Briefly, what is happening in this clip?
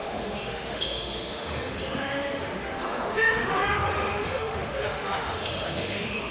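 Basketball game on a hardwood gym floor: the ball bouncing.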